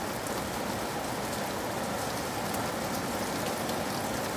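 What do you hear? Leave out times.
Heavy rain pouring steadily and splashing on a wet surface, with a few single drops ticking out above the hiss.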